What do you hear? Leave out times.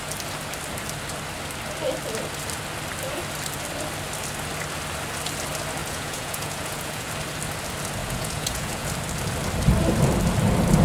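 Steady hiss of moving water, like an aquarium filter or pump.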